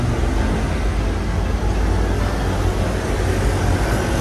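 Road traffic at a city intersection: motor scooters, cars and a city bus passing, a steady engine rumble with no breaks.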